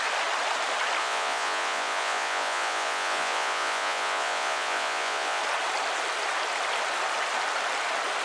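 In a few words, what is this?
river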